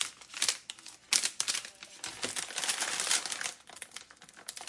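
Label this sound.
plastic bag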